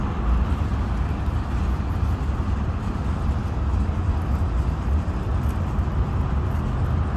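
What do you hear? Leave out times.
Freight train cars rolling steadily across a bridge: a continuous low rumble.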